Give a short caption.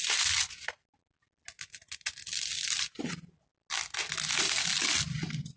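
Dry coconut husk fibres tearing and scraping as a knife prises the husk away from a sprouting coconut, in about four bursts separated by short silences.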